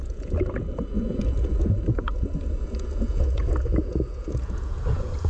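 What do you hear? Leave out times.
Camera held in and under water: a muffled low rumble with gurgling and scattered splashes.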